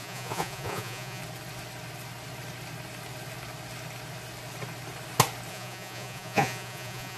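A pan of food sizzling steadily on the stove, with two sharp clicks or knocks about a second apart, just past halfway through.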